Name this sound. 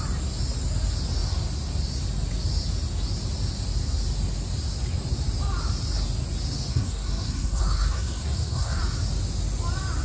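crow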